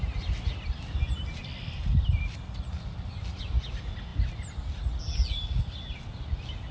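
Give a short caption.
Wild birds chirping and calling now and then over a low rumble, with footsteps on a dirt road.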